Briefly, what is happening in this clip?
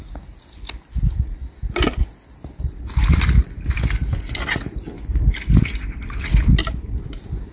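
Dishes and food being handled on stone tiles: scattered knocks and taps of a plastic bowl and steel trays.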